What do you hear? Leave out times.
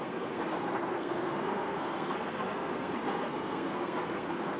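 Steady rush of wind over the microphone and the drone of a motorbike riding at speed along a road, with no break or change in pace.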